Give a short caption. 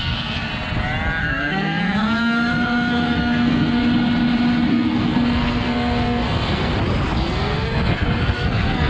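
Tuned two-stroke racing scooter engine at full throttle, heard onboard over wind rush.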